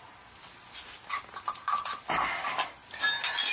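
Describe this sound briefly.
Metal clinks and rattles of a fuel-oil filter canister and its lid being handled.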